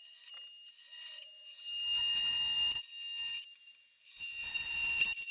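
Bosch oscillating multi-tool plunge-cutting plywood, a loud high-pitched buzzing whine that comes in bursts of a second or two with short pauses between cuts. Yes, it is a horrible noise.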